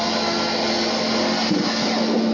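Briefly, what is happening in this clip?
SAMI Autochopper firewood processor and drum cleaner running with a steady machine hum, broken by irregular sharp knocks of birch logs and split firewood striking the steel, several of them loud.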